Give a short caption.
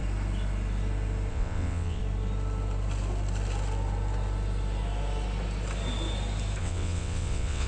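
Hydraulic excavator's diesel engine running steadily under working load, heard from the operator's cab.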